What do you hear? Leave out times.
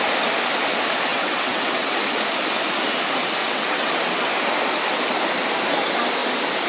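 Shallow stream flowing over a sloping rock bed: a steady, even rush of water.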